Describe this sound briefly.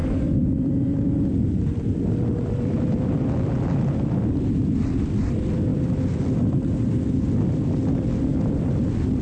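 Motorcycle engine running under way with wind rushing over the microphone.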